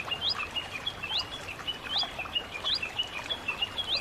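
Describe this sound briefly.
Small birds chirping in a rapid, continuous chatter over a steady wash of flowing water.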